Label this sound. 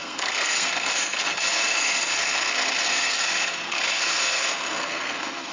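power tool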